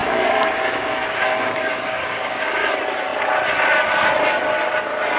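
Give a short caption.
Airbus H135 (Eurocopter EC135) twin-turbine helicopter on approach, its rotor noise growing steadily louder as it comes closer, with a pulsing rotor chop.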